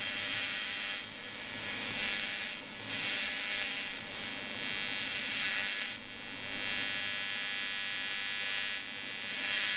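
Lincoln Square Wave TIG 200 AC TIG arc buzzing steadily on an aluminum boat hull, building up filler metal over a crack. The buzz drops briefly a few times as the arc is eased off and brought back.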